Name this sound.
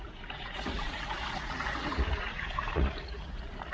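water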